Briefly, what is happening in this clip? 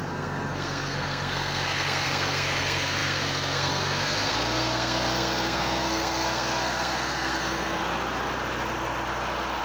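The diesel engine of a sewer-jetting tanker truck runs steadily, driving its pump and hose-reel gear.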